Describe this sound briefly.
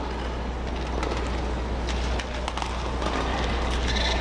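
Badminton rally.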